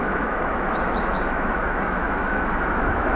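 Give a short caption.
Distant steam train, DR class 35 locomotive 35 1097 working a special train, heard across the river valley as a steady rushing rumble that slowly grows louder as it approaches.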